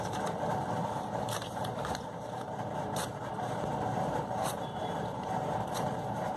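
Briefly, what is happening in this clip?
A steady mechanical hum, like an engine or motor running in the background.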